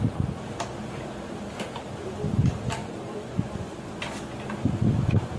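Hand screwdriver turning a screw into a baby rocker's metal tube frame: irregular small clicks and ticks, with a few soft knocks of the frame, the loudest about two and a half seconds in and again about five seconds in.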